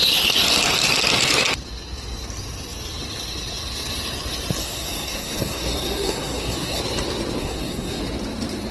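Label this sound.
steam locomotive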